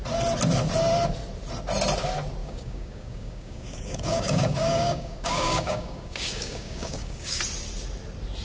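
Bill validator of a Lamassu Gaia Bitcoin ATM drawing in banknotes: two spells of motor whirring with clicks, about four seconds apart, as each note is pulled in and accepted.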